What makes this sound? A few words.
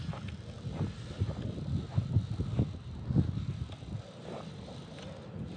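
wind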